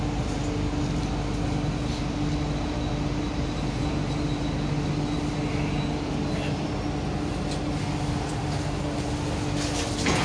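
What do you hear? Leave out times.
Inside an MTR Q-Train car stopping at a platform: a steady hum of the train's running equipment with a held low tone.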